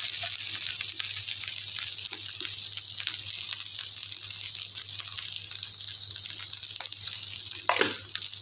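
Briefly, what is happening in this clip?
Fried rice sizzling in a hot wok as it is stirred and tossed with a spatula, with light scrapes of the spatula on the pan.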